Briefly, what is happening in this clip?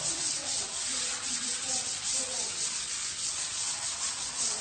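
Blackboard duster scrubbing chalk off a blackboard in quick back-and-forth strokes.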